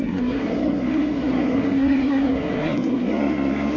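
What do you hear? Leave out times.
Dirt bike engine running under load on a trail ride.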